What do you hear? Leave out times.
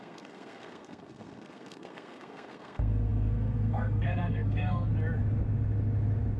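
Bobcat E42 mini excavator's diesel engine running, heard from inside the cab as a loud steady low drone.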